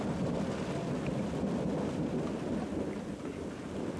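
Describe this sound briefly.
Heavy rain on a car, with thunder rumbling, heard from inside the car.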